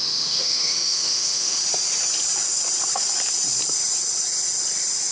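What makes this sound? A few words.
insects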